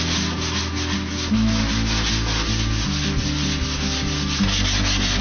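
Drywall joint compound on a ceiling being hand-sanded with a sanding block, a raspy scrubbing in quick, even back-and-forth strokes.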